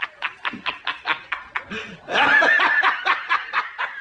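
A person's rapid, breathy snickering laugh, about five short pulses a second, with a louder burst of voiced laughter a little past the middle.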